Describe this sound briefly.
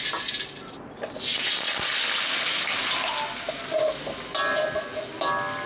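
Food sizzling loudly in hot oil in a wok.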